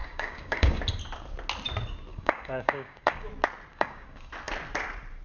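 A table tennis rally: the celluloid ball clicks sharply off the bats and the table in a quick, irregular run of hits, a few per second.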